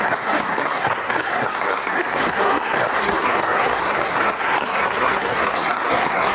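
An audience applauding: many people clapping steadily, a dense even patter.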